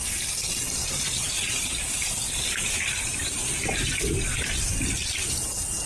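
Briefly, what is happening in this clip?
Garden hose running, its water spraying onto grass and soil in a steady hiss.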